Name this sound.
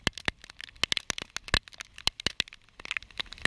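rain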